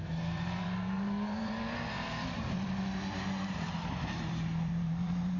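Ford Escort RS Cosworth rally car's turbocharged four-cylinder engine running hard as the car goes by. The note rises over the first couple of seconds, wavers in the middle, then holds steady as the car pulls away.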